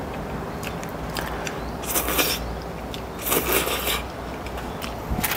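Two people eating stewed chicken and glass noodles with chopsticks: quiet chewing and small clicks, with two short louder noisy bursts about two and three and a half seconds in.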